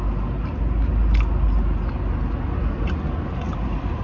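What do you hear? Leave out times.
Steady low road rumble inside a moving car's cabin, with a few sharp, irregularly spaced crunches and clicks from someone chewing food as he drives.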